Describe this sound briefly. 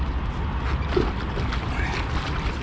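Handling noise in a small fishing boat.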